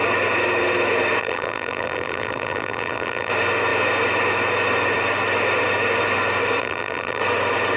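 Steady hiss of static from a CB radio's speaker in the gap between transmissions. Near the end the hiss cuts off and a short beep sounds.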